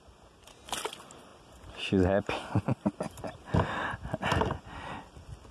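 A man's voice in short, unclear utterances, with a brief sudden noise about half a second in.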